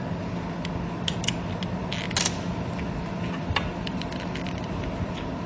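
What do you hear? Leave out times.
Small metal airbrush parts clicking and scraping as they are handled and fitted onto the front of the airbrush by hand: irregular light clicks, with a few sharper ones, over a faint steady hum.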